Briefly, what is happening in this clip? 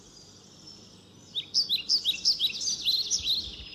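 Birds singing.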